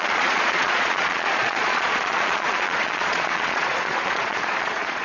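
Large audience applauding, the applause slowly dying down.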